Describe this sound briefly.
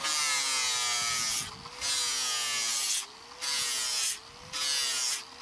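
Corded angle grinder with an abrasive disc grinding fiberglass on a wood panel: a steady high motor whine that sags in pitch each time the disc is pressed on, joined by harsh grinding noise.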